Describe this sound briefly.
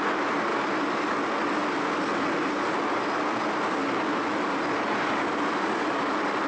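MTR M-Train metro train running at steady speed through a tunnel, an even, unbroken running noise of wheels and motors.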